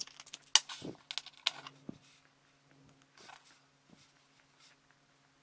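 Quick sharp clicks and rattles of a small clear plastic pot of tiny brass bearings being handled, packed into the first two seconds. Then only a few faint handling taps, with a low steady hum underneath.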